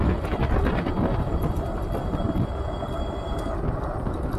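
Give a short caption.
Super73 S2 electric bike being ridden: steady tyre and road rumble with rattling knocks from bumps.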